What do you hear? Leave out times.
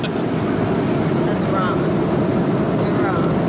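Steady cabin noise of an airliner in flight, a constant low rush of engines and airflow, with faint voices over it.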